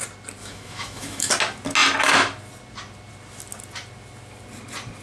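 Small clicks and rustles of hands and tools at a fly-tying vise, with two loud, sharp clacks close together about two seconds in.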